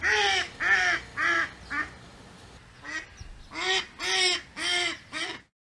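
Duck quacking: a run of four loud quacks, a short pause with one soft quack, then another run of four.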